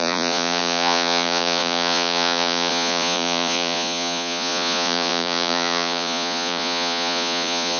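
Small sea waves breaking and surf washing over the shallows, making a steady rushing wash.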